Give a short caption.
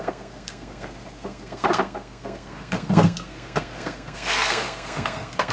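Scattered small knocks and clicks with a brief rustle as a mobile phone is picked up from a wooden bedside table and handled, over a faint steady hum.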